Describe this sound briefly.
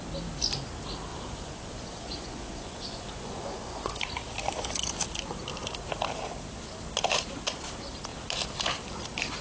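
Irregular sharp clicks and small knocks from a Canon FD 50mm f/1.8 lens and a Canon AV-1 35mm SLR body being handled, as the lens is fitted to the camera and its cap put on.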